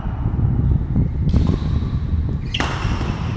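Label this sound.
badminton racket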